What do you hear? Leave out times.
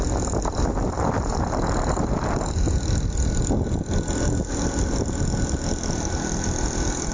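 Vehicle noise heard while riding through city traffic: a steady rumble of engine and road with continual mechanical rattling.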